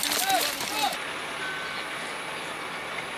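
Shouted men's voices that trail off after about a second, then a steady low outdoor background noise with one brief faint beep.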